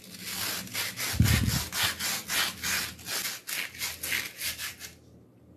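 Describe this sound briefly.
Sandpaper rubbed by hand along a rusty steel twist drill bit in quick back-and-forth strokes, scouring off the rust.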